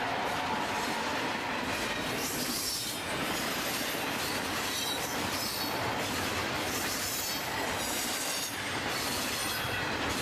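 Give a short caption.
Double-stack intermodal train cars rolling past at speed: a loud, steady rumble of steel wheels on rail with irregular clacks over rail joints and faint, wavering high-pitched wheel squeals.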